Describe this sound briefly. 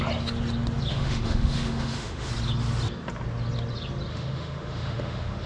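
Motor oil glugging as it is poured from a plastic jug into an engine's oil filler neck, with a low, uneven, pulsing burble that goes on throughout.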